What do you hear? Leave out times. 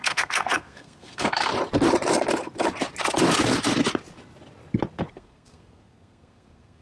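Hands handling a bar-oil bottle at the chainsaw's bar-oil tank filler.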